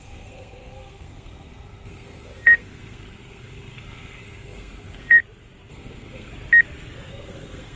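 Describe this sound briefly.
Six short, identical high-pitched warning beeps from the DJI drone flight app, irregularly spaced, the last two close together, over a faint steady hum.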